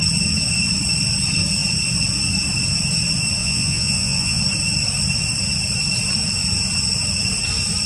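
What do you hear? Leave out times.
Steady, high-pitched insect drone over a low rumble, unchanging throughout.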